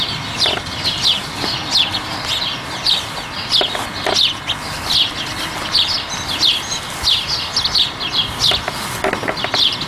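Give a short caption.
Birds chirping.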